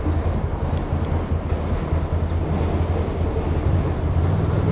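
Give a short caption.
Steady low rumble of a 2006 Ducati Monster 620's air-cooled V-twin, running at low speed in stop-and-go traffic.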